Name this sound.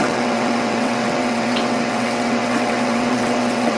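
electrical hum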